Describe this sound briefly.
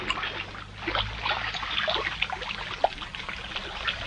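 Creek water trickling and lightly splashing around a person bathing in it, a scatter of small drips and sloshes over a low steady rumble.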